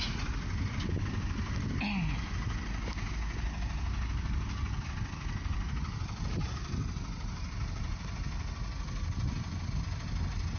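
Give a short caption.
Diesel engines of an excavator and a dump truck running with a steady low rumble while the excavator loads soil into the truck's steel bed.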